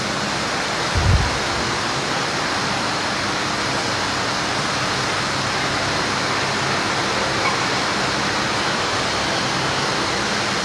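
Steady, even background hiss, with one low thump about one and a half seconds in.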